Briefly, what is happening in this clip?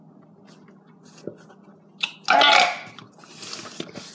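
A man gagging and heaving in the throat after gulping down a foul smoothie, in about four short bursts with quiet between them.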